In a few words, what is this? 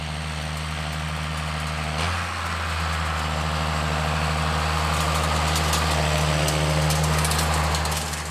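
tractor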